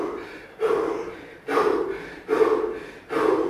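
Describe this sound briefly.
Hard, rhythmic breathing of people under heavy physical strain.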